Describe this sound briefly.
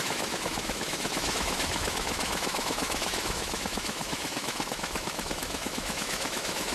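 Kaman K-1200 K-MAX helicopter's intermeshing twin rotors beating in a rapid, even chop, over a steady high whine from its turboshaft engine.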